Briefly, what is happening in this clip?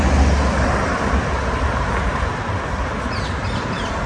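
Street traffic: vehicles driving past one after another.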